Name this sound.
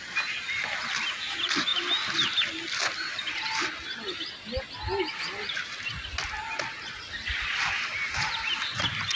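birds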